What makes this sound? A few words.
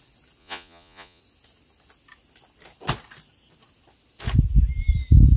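bamboo strips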